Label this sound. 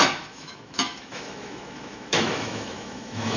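cooking pot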